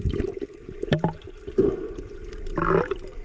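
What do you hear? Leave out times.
Sea water splashing and gurgling.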